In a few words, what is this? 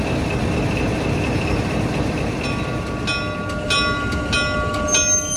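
train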